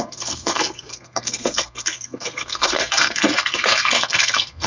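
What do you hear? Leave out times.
Plastic card supplies being handled: penny sleeves and rigid top loaders rustling and crinkling as sports cards are slid into them.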